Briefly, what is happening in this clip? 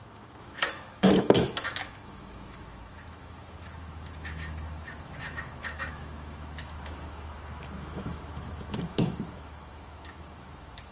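Hand socket ratchet clicking in short spells as a bolt is snugged down into a freshly rethreaded hole in a lawn mower's cylinder head.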